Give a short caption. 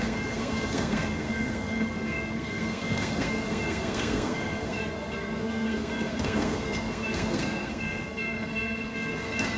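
Freight cars of a CN train rolling steadily past a grade crossing, their wheels knocking repeatedly over the rail joints. Steady high ringing tones run underneath, typical of the crossing's warning bell.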